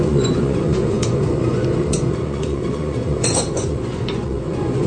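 Light clinks of steel tongs and a steel workpiece against an anvil, with one louder metallic clank about three seconds in as the glowing-hot bottle-opener blank is set down. A steady low rumble runs underneath.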